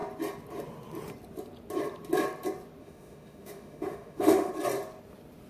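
A husky mouthing and chewing a piece of raw chicken, with wet crunching and gnawing in irregular bursts that fade out near the end.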